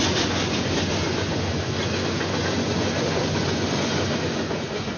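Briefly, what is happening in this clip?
Loaded coal hopper cars of a Norfolk Southern freight train rolling past.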